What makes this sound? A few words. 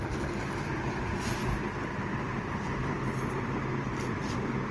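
background noise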